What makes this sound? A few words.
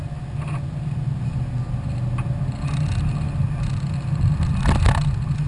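car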